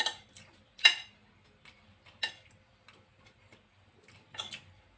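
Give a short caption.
Eating sounds: a metal spoon clicking and scraping against a glass baking dish, with mouth clicks of chewing.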